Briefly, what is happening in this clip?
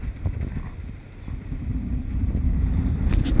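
Wind buffeting the microphone and sea rushing past a sailing yacht's hull, building to a loud rumble with a few sharp hits near the peak.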